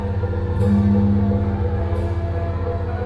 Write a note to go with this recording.
Festivals, Walking on the road, Variety show, Keelung Mid.Summer Ghost Festival